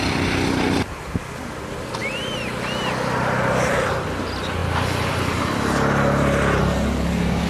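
Outdoor ambience: a bird chirps twice a little after one and a half seconds in, over a low engine hum that grows louder in the second half.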